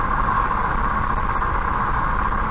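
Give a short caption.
Steady road and tyre noise of a car cruising on an asphalt highway at about 80 km/h, heard from inside the cabin as an even, unbroken hiss with a low rumble beneath.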